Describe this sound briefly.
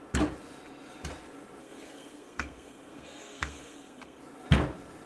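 Marble rolling pin knocking against a stone countertop while rolling out dough: five separate sharp knocks.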